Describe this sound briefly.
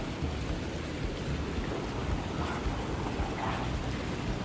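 Hot tub jets churning the water, a steady rushing, bubbling noise.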